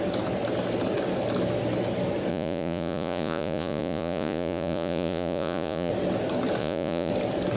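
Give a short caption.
Typing on a laptop keyboard: a quick, irregular stream of light key clicks over a steady low hum.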